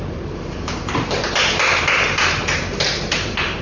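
A small audience clapping, about four claps a second, starting about a second in and loudest shortly after.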